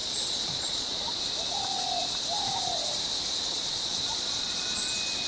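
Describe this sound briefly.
Steady, high-pitched insect chorus, with short bird whistles and chirps dotted over it throughout.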